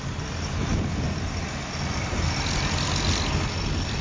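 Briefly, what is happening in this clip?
Vintage farm tractor engines running as the tractors drive past one after another.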